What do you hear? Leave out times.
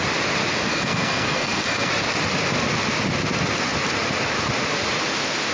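Heavy rain falling.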